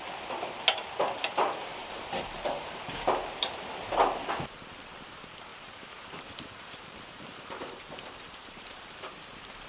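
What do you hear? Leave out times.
Pancakes sizzling on a hot griddle over a wood fire.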